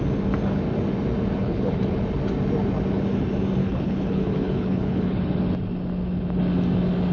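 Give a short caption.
Airliner cabin noise on the landing approach: the steady roar of the jet engines and rushing air.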